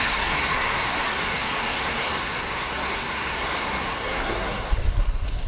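Rolling rumble and hiss of a departing heritage train's carriages on the rails, fading steadily as it recedes. About four and a half seconds in it gives way to loud, uneven low thumping rumbles with a few sharp clicks.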